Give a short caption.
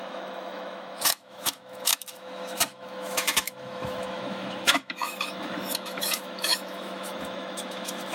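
Steady hum of a Robo R1+ 3D printer with scattered sharp clicks and knocks of a hard ABS plastic print being handled and lifted off the printer's glass bed.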